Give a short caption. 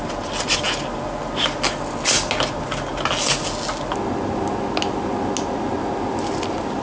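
Small kitchen handling sounds while food is prepared.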